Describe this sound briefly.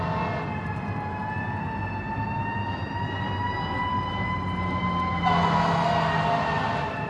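A recorded fire engine siren wailing.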